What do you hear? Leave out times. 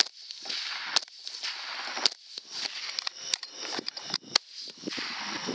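A string of rifle shots at a group of feral hogs: about a dozen sharp cracks at uneven spacing, over a steady high insect chirr.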